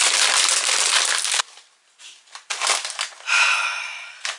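Foil-lined potato chip bag crinkling loudly for about two seconds as it is pulled open, stopping suddenly, followed by softer, patchy crinkling as the open bag is handled.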